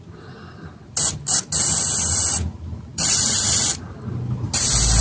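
Aerosol spray can hissing in bursts through a straw nozzle into the ports of a cylinder head: two short puffs, then three longer sprays of under a second each.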